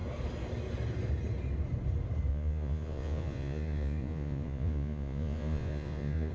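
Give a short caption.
Norfolk Southern freight train rolling past, loud and steady: a heavy low rumble from the wheels on the rails.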